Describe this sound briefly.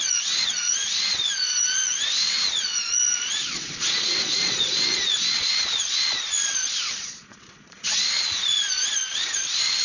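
Handheld electric power tool working rough-cut timber.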